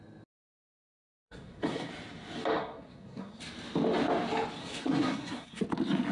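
Azumaya wooden rice bin being handled: its wooden drawer is slid and knocked, with rubbing and a hand rustling in the dry rice. A sharp wooden knock comes about two and a half seconds in, then several lighter knocks.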